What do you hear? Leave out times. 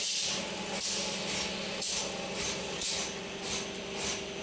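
Copper tube straightening machine running.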